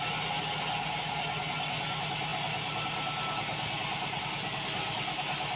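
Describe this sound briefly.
Sawmill bandsaw running steadily while its blade cuts through a beam of salam wood.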